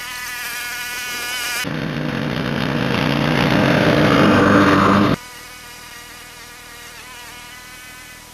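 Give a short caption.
Lawn mower engine in fast-forward, its running sound sped up into a high-pitched whine.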